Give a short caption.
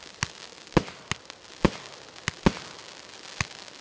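36-shot firework cake firing.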